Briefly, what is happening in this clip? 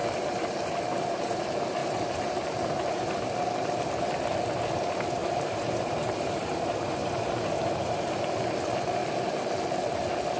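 A pot of penne pasta at a rolling boil, the water bubbling steadily.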